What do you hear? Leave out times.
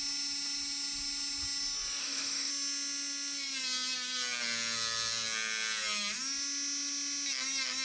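Small corded handheld rotary tool (mini drill) running with a steady high whine.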